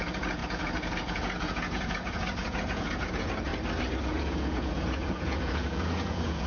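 1968 Ford F600 dump truck's engine idling steadily, its low rumble growing stronger a little past halfway.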